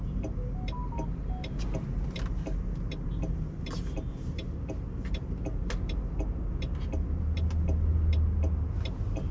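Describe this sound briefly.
Cabin noise of a Mahindra BE.6 electric SUV on the move: a steady low rumble from the tyres and road, with many scattered light clicks and ticks.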